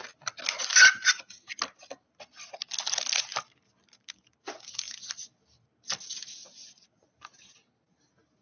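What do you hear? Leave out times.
Trading-card pack wrappers crinkling and tearing as the packs are handled, in several short crackly bursts with clicks and taps between them.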